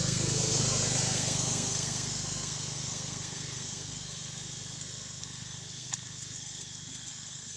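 A motor vehicle engine hums as it passes, loudest about half a second in and then slowly fading away. A steady high hiss runs behind it.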